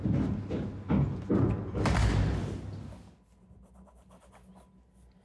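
A front door being pushed shut, with a loud thud about two seconds in that dies away. Then faint scratching of a felt-tip pen on paper.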